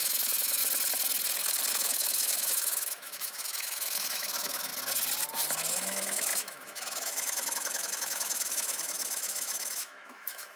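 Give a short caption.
A blue abrasive pad scrubbing a paste-coated metal kitchen-scale plate.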